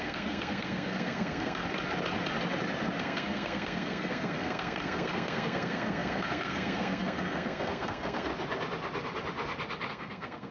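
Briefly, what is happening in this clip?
Full-size steam train passing at speed.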